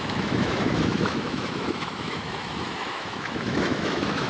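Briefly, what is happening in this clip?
Wind gusting across the microphone in uneven low rumbles, over a steady rush of wind and water.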